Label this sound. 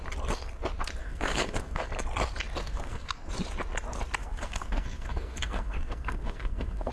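chewing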